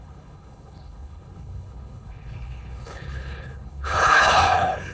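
A man nosing a glass of beer: faint breaths drawn in through the nose, then a louder breathy exhale, like a sigh, about three and a half seconds in.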